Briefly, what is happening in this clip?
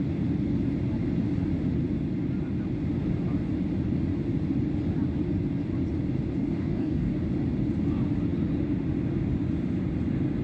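Steady low rumble inside a jet airliner's cabin in cruise: engine and airflow noise coming through the fuselage by the window seat.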